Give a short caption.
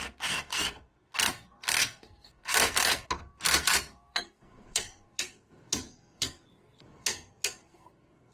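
Ratcheting socket wrench clicking in short bursts as the rear wheel hub's mounting bolts are run down and tightened.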